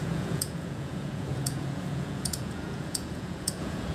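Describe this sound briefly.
Ratchet wrench with a socket clicking in scattered, uneven sharp ticks as an 8 mm oil-drain bolt under the engine is worked loose, over a steady low hum.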